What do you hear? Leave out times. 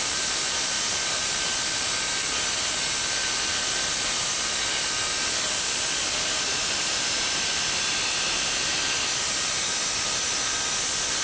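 DIY CNC machine milling a pocket into a wooden board: the spindle and end mill cutting, over the steady rush of a dust-extraction vacuum nozzle at the cut. A loud, continuous hiss with a few faint steady high tones in it.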